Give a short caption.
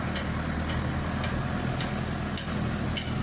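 Concrete mixer truck's diesel engine running steadily.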